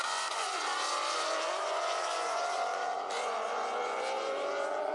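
Two cars launching together at full throttle and accelerating hard, engines revving up through the gears. The pitch climbs, drops at a shift about half a second in, then climbs again with another shift near the end.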